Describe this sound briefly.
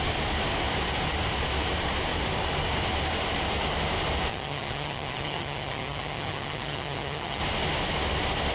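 Steady cabin noise in an Airbus A320 cockpit in flight: an even rush of airflow and ventilation over a deep low hum, unchanging throughout.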